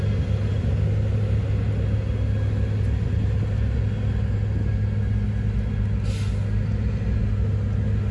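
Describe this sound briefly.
Heavy diesel machinery, a dump truck and a wheel loader, running with a steady low rumble.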